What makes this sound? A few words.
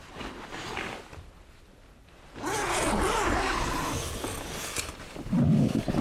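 zipper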